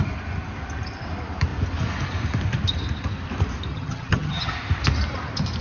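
Basketball bouncing on a hardwood gym floor, mixed with the thuds of players' footsteps. The hits come at an uneven pace.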